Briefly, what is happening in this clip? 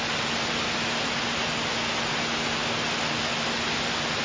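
Steady rushing noise of an aircraft in flight, with a constant low hum underneath that stays even throughout.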